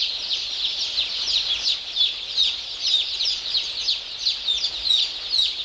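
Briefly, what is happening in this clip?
A large brood of young chicks peeping constantly, many short, high, falling peeps overlapping into one continuous chorus.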